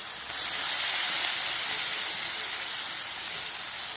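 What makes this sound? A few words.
frying onions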